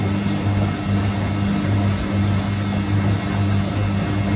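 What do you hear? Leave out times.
Two front-loading washing machines, a Samsung and a Gorenje, in their wash cycles: the drums tumbling bulky loads of wet laundry, with a low motor hum that swells and fades in a steady rhythm.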